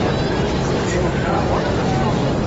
Place Victor Hugo, Saint-Denis, France - Outside Cafe Le Khédive
This recording is one of a series of recording, mapping the changing soundscape around St Denis (Recorded with the on-board microphones of a Tascam DR-40).